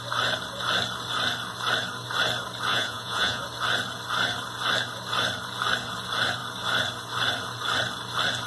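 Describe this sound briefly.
Consul Maré Super 10 kg top-loading washing machine agitating its load.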